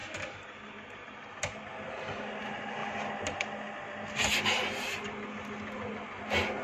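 Steady hum of the incubator's small electric fan running, with a few scraping, rubbing noises, the loudest about four to four and a half seconds in and another near the end.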